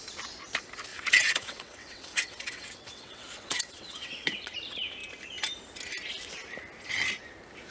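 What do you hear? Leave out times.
Folding bow saw being handled and opened out, giving scattered metal clicks and clinks.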